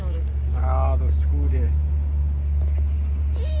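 Steady low rumble throughout, with short voices over it: a brief high-pitched vocal sound about a second in, and a falling spoken phrase at the very end.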